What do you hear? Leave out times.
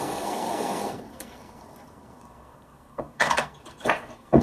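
Hoover Optima OPH714D washing machine during its load-sensing phase.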